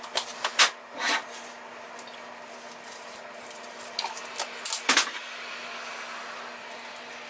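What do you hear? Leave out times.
A few scattered knocks as food goes into a slow cooker's crock.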